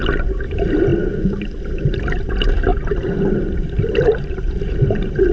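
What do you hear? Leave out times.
Muffled underwater water noise picked up by a camera just below the surface: a steady low rush and gurgling of moving water, with many small crackles and pops throughout.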